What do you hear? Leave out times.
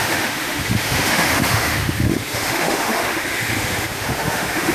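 Small waves lapping and washing onto a sandy shore, with wind buffeting the microphone in gusts.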